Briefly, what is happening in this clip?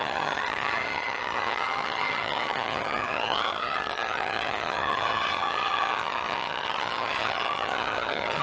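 Crowd of spectators shouting and cheering continuously, many voices overlapping at a steady loud level.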